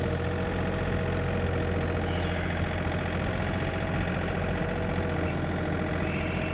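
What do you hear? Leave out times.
John Deere 3320 compact tractor's diesel engine running at a steady pitch as the loader bucket plows snow.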